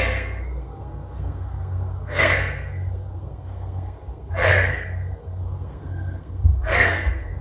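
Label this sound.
breathing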